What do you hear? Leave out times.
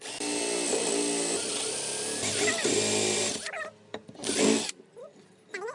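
Cordless drill boring a hole into a pine block.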